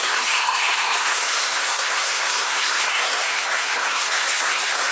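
Audience applauding with steady, sustained clapping.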